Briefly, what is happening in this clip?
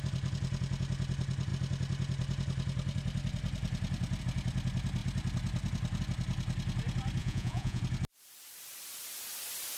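Polaris RZR 1000 side-by-side's engine idling steadily.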